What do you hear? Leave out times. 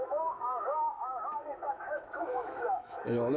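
Single-sideband voice traffic from distant stations on the 27 MHz CB band, heard through a Yaesu FT-450 transceiver's speaker: thin, narrow-band voices talking without a break.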